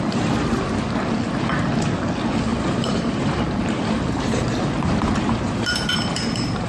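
Steady sizzling hiss of an electric hot pot of cured-pork and potato stew simmering on low heat. About five and a half seconds in come a couple of light ringing clinks of chopsticks against a porcelain bowl.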